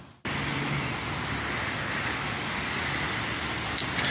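Steady outdoor ambient noise, an even hiss with some low rumble, after a brief cut-out to silence in the first half second.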